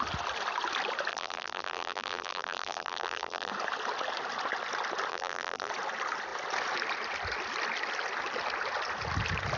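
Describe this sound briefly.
Water streaming steadily from a small toy showerhead and splashing onto plastic toy animals in a shallow pool.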